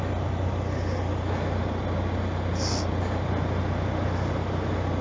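Motorcycle engine running at a steady pitch while riding, under a constant rush of wind and road noise. A brief high hiss comes about three seconds in.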